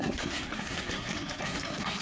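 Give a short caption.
Mountain bike riding over a rock garden of loose stones: tyres and frame clunking and rattling on the rocks.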